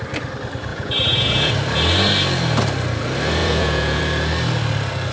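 Small-capacity motorcycle engines putter at idle, then from about half a second in they rev up and down, louder.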